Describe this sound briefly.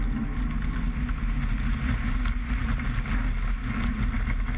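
2000 Subaru Impreza 2.5RS's flat-four engine running hard under racing load, its pitch rising and falling with the revs, over the rush of studded ice-racing tyres on the ice.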